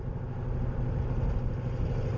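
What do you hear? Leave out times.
2014 Chevrolet Silverado's 5.3-litre V8 running through Stainless Works long-tube headers, an off-road Y-pipe and a Corsa Sport cat-back exhaust. First a steady cruising engine note heard from inside the cab.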